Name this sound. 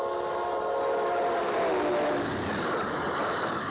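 train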